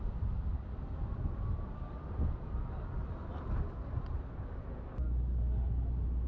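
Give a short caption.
Wind on the microphone and road noise from a moving electric bike in city traffic: a steady rushing rumble.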